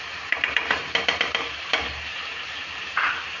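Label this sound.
frying food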